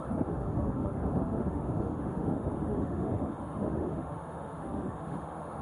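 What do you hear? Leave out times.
A 2011 Ford Crown Victoria Police Interceptor's 4.6-litre V8 idling steadily and warm, heard from over the open engine bay. The seller says it sounds great.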